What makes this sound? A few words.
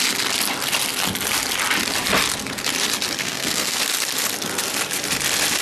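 plastic packaging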